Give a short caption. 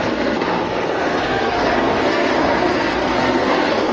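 Mi-8-family military helicopter running close by: a steady rotor and turbine noise.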